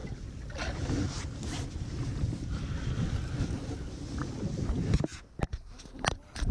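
Wind buffeting the microphone in a low, uneven rumble that eases about five seconds in, followed by a few sharp clicks and knocks.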